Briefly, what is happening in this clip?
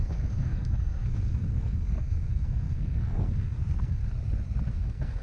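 Wind buffeting the microphone of a camera on a mountain bike riding downhill on a dry, rocky dirt trail: a steady low rumble, with scattered clicks and rattles from the bike and tyres over the rough ground.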